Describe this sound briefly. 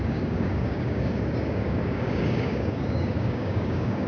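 Steady, even hum of distant city traffic heard from high above the streets.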